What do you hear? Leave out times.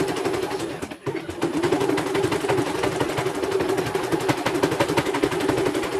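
CNY portable embroidery machine stitching out a design: rapid, steady needle clatter over a motor hum, with the hoop moving the fabric.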